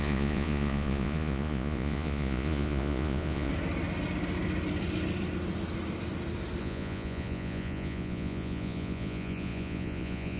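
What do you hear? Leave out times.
CRRC Qishuyan CDD5A1 diesel-electric locomotive passing close by.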